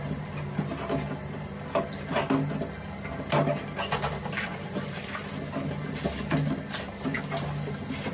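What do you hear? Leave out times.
Plastic dish-drainer rack being hand-washed with soapy foam: irregular knocks and clatters of hard plastic panels and trays being handled, with scrubbing and rubbing between them. A steady low hum runs underneath.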